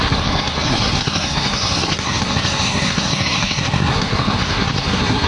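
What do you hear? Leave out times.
A stationary engine runs steadily, driving a large circular saw blade that rips wooden boards.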